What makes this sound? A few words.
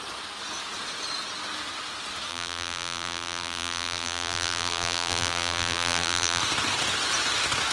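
model train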